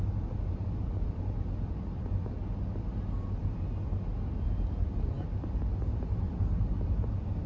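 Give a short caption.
Steady low rumble of a car driving at road speed, heard from inside the cabin: engine and tyre noise on the road.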